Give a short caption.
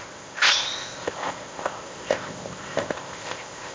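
Clicks of an AR-15-style rifle and its magazines being handled.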